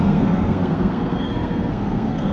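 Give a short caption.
Rumbling traffic noise of a car running in a car park.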